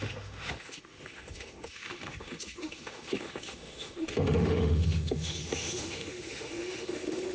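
A calf sucking milk from a hand-held bottle with a rubber teat, a wet slurping and gurgling that starts loud about four seconds in and fades away. It is preceded by a single sharp knock.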